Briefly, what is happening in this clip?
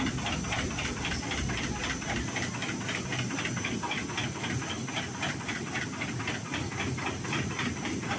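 CNC knife pleating machine folding filter media, its pleating knife clattering in a fast, even rhythm over a steady hiss and a thin high whine.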